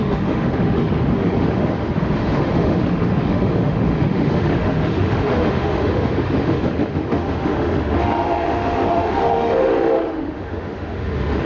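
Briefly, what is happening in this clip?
Freight train cars rolling past a level crossing: a steady loud rumble with wheels clacking over the rail joints.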